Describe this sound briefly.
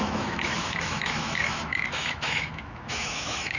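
Aerosol can of spray paint hissing in repeated bursts as the nozzle is pressed and released, with short pauses between sprays.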